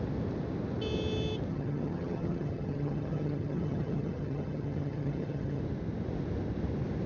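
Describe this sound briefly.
Steady wind rush on a helmet-mounted microphone while riding a motorcycle at road speed, with engine and road noise underneath.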